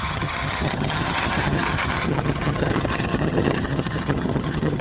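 Radio-controlled model Cessna 182 taxiing on the ground, its motor running steadily at low power, with wind buffeting the microphone.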